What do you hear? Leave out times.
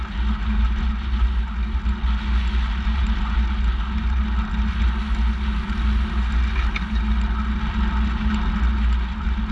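Steady wind buffeting on the camera's microphone and the rumble of a handbike's tyres rolling on asphalt while riding along a road at speed.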